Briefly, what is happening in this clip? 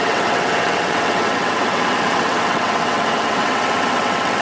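1996 Toro Progrind 5000 tub grinder running, its Cummins diesel engine going steadily with a steady whine over the hum.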